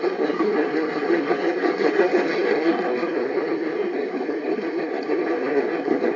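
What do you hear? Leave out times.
Norfolk and Western Class J 4-8-4 steam locomotive No. 603 and its train running, a steady heavy rumble, from a 1957 field recording played back on a vinyl record.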